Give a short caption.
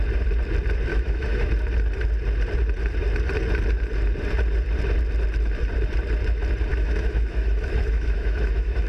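A 360 sprint car's V8 engine running hard under racing load, heard loud and steady from an in-car camera in the open cockpit.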